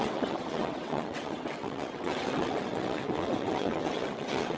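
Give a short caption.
Wrestling ring deck rumbling under several trainees' feet as they move around the ring, a continuous run of quick thuds and knocks.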